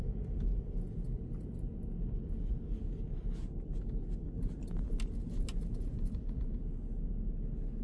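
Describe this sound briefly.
Car driving slowly.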